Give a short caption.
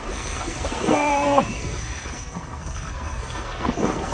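Sea water lapping and washing against shoreline rocks.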